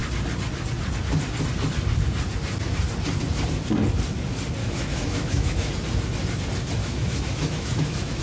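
A wet teak deck being hand-scrubbed in circular strokes with a small abrasive doodlebug pad: a steady wet rubbing and scouring. One brief louder knock about three and a half seconds in.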